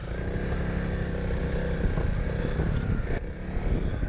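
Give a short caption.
Honda CRF300L's single-cylinder four-stroke engine running under changing throttle while riding off-road, its pitch rising and falling.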